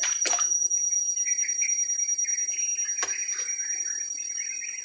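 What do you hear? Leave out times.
Shallow floodwater sloshing and splashing in uneven patches as someone wades through it, with a few sharp clicks, over a steady high-pitched whine.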